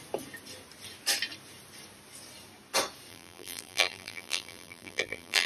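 A steel spoon scrapes and knocks against a nonstick pan as fried onions, ginger and green chillies are stirred. The clicks and scrapes come irregularly, the loudest about three seconds in.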